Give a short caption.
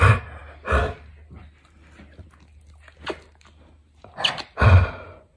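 Elderly dog barking and yowling in short, irregular outbursts, a vocal protest at being kissed and cuddled.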